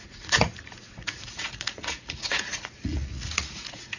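A folding knife cutting through blue painter's tape wrapped around a card holder, with paper rustling and small scrapes and clicks as the package and note are handled. A sharp rip comes about half a second in, and a louder rustle about three seconds in.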